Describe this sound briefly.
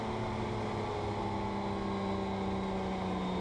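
Campagna T-Rex's BMW K1600 inline-six motorcycle engine running while the three-wheeler is driven. Its pitch swells up and eases down as the throttle changes.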